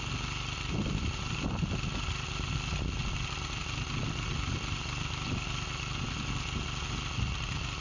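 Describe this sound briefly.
Ecomax 12 HP walk-behind tiller's single-cylinder engine running steadily while its rotary tines dig into turf and soil.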